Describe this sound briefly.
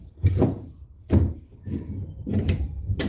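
Irregular clicks and knocks of metal clamps being loosened and taken off a glued wooden knife handle.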